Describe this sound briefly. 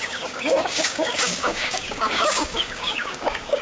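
A flock of free-range chickens clucking steadily while they are fed.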